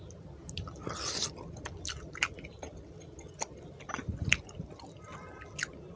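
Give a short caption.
Close-miked wet chewing of a mouthful of fish curry and rice, with many sharp wet clicks, and squishing as fingers work rice into the curry gravy.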